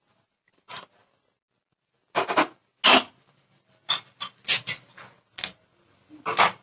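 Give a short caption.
Small fish being cut and cleaned on a boti, the upright curved blade of a floor-mounted Bengali cutter: a dozen or so short, sharp scrapes and taps at irregular intervals as the fish are drawn and pressed against the blade.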